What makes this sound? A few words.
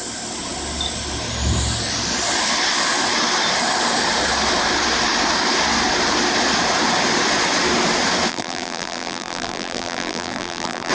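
hot air station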